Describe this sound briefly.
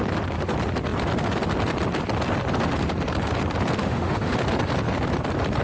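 Speedboat running at speed over open water, its engine noise mixed with heavy wind buffeting the microphone in a steady, loud rush.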